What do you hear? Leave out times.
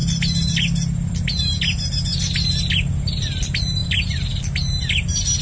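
Prenjak bird calling.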